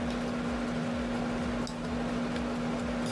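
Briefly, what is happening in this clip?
A steady mechanical hum with one low steady tone, and a few faint clicks of a metal spoon against a steel saucepan as caramelized bananas are scraped out.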